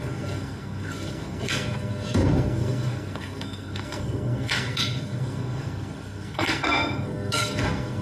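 Kitchen clatter while vegetables are being cut up: about seven irregular knocks and clinks of a knife, cutting board and dishes, the loudest about two seconds in, some ringing briefly. A low steady hum runs underneath.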